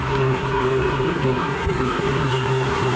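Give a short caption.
A small engine running steadily.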